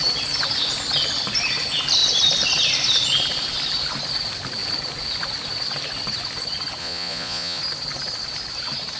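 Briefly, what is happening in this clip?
Night ambience of crickets: a steady, high chirring chorus.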